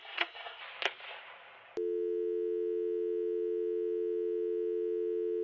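A crackly hiss with sharp clicks about three times a second. About one and a half seconds in, it gives way suddenly to a loud, steady telephone dial tone that holds on unbroken.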